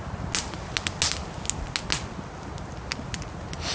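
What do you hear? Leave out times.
Campfire crackling: sharp, irregular pops and snaps of burning wood.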